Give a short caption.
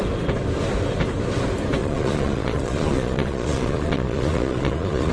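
Forge blower forcing air into a blazing charcoal forge: a steady rumble of fan and fire.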